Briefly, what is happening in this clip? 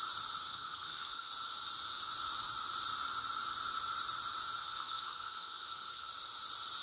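Mass chorus of Brood XIII seventeen-year periodical cicadas, males calling in the trees to attract mates. It is a loud, steady, unbroken high-pitched drone with a fainter, lower whine beneath it.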